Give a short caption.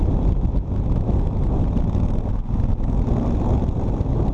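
Wind buffeting the microphone of a camera on a moving motorcycle, a steady low rumble with the bike's engine and road noise underneath.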